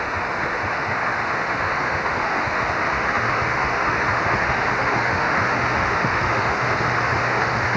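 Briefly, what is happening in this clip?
Large audience applauding in a hall.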